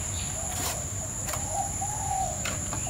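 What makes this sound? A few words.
bird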